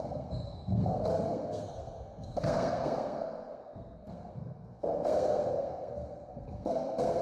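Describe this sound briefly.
Racketball rally on a squash court.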